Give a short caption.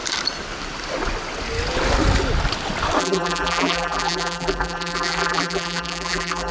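Shallow creek water running over rocks, with splashing and a few sharp clicks from gear being handled.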